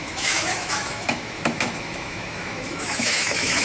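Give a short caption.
A few light clicks and knocks as a metal mesh strainer is handled in a bowl in a sink.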